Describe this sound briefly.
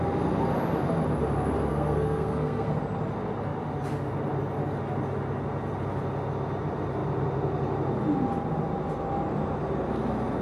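Nova Bus LFS city bus heard from inside the cabin.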